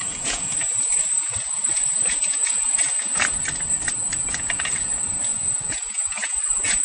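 Wind buffeting a camera microphone in uneven gusts, with scattered small ticks and a constant high-pitched whine.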